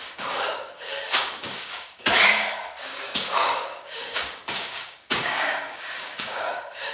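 Heavy breathing and gasping from a person exercising hard through burpees, with a sharp thump every second or two as feet and hands hit the floor.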